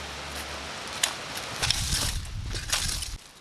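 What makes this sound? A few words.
wind, shovel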